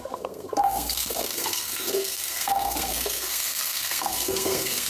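Raw potato chunks going into hot mustard oil in a kadai, the oil starting to sizzle about a second in and then frying with a steady hiss.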